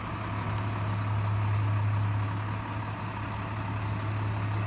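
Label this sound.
school bus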